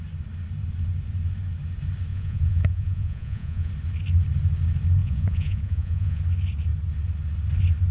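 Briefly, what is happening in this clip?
Low, steady wind rumble on a GoPro's microphone as it travels along a road, with faint scattered high ticks.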